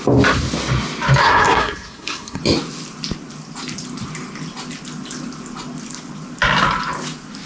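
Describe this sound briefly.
Clatter of dishes and cutlery: a plate set down on the table and serving spoons scraping rice and stew from a bowl and a pot onto plates.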